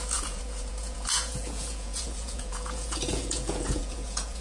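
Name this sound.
handling noise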